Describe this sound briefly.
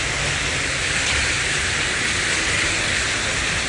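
Steady outdoor hiss-like rushing noise with no clear source.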